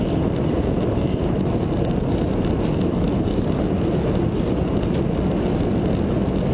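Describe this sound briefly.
Steady low rushing of wind and road noise on the microphone of a handlebar-mounted camera on a road bike riding at race speed.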